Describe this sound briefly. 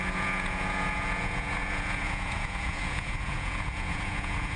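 Subaru WRX STi's turbocharged flat-four engine at track speed, heard from a front-bumper camera mount under steady heavy wind and tyre-on-asphalt roar.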